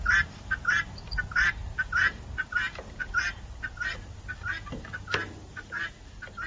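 Poultry calling in a quick run of short, repeated squawks, about two to three a second, that stops about six and a half seconds in.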